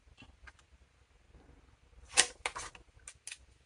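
Paper and sticker-sheet handling on a desk: a quick cluster of sharp clicks and rustles about two and a half seconds in, then two smaller clicks.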